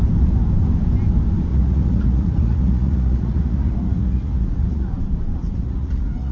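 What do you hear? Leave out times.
Cabin noise of an Airbus A380 airliner during its landing approach.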